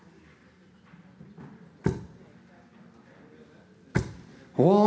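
Steel-tip darts striking a Winmau bristle dartboard: two sharp thuds about two seconds apart. A caller's voice starts near the end.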